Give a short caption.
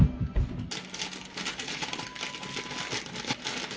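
A plastic bag of cake mix crinkling as it is handled and cut open with scissors, with many small snips and clicks.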